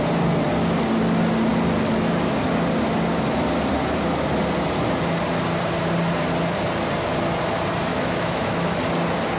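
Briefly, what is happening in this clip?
PDQ ProTouch Tandem car wash running: high-pressure water spraying against the SUV's sides and wheels and spinning foam brushes, over a steady hum from the wash machinery. The noise stays loud and even throughout.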